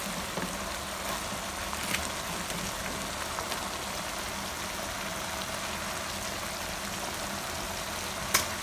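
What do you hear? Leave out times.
Squid and shrimp sizzling in a hot pan with a steady hiss as they are stir-fried.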